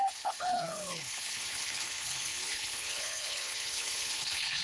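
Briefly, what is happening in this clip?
Small wild birds frying in a wok over a wood fire.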